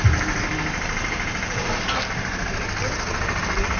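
Steady low mechanical hum of background noise, like a motor running nearby, with a single short thump about a quarter second in.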